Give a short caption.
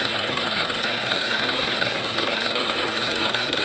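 Police helicopter, a Bell 412, hovering: a steady, even noise of rotor and turbine with no break, heard as playback through a phone's speaker.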